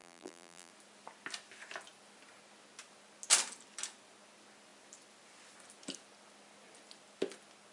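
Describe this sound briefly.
Metal kitchen tongs clicking and tapping as marinated chicken wings are picked out of a bowl and set down on a foil-lined oven tray: a dozen or so sharp, irregular clicks at uneven gaps.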